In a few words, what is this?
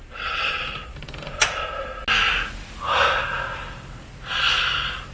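breathing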